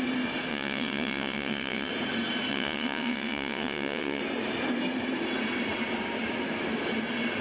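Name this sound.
train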